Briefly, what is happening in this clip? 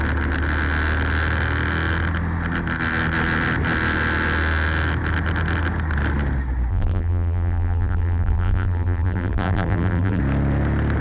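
Go-kart engine heard from a camera mounted on the kart, loud, with the revs rising and falling repeatedly as the kart laps the circuit.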